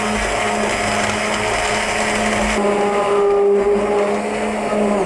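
Hand-held immersion blender puréeing cooked pumpkin in its cooking liquid: a steady motor hum over churning soup that winds down and stops just before the end.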